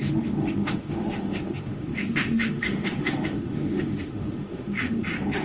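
Yaqi Slope 316 stainless steel slant safety razor with a Wizamet Super Iridium blade scraping through three-day stubble on the upper lip during the third pass, in short, rapid strokes that come in bursts with a brief pause past the middle.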